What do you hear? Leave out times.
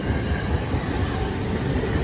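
JR 209 series electric commuter train running alongside at close range, wheels clicking over the rail joints.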